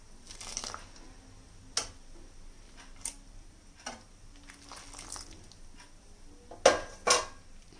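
A steel spoon stirring boiling milk in a steel pan, with scattered scrapes and clinks of metal on metal. Two louder clanks of the spoon against the pan come about six and a half seconds in.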